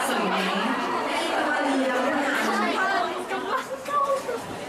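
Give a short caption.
Speech only: women talking over microphones, with crowd chatter behind.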